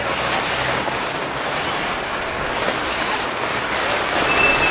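Vinyl inflatable pool toys and rubber inner tubes rubbing and squeaking against each other in a carried bundle, a steady rustling hiss with short high squeaks near the end.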